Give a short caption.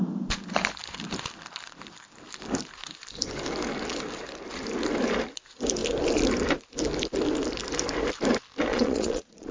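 Ballpoint pen scratching and crackling across paper, heard very close up, in uneven stretches broken by sharp clicks.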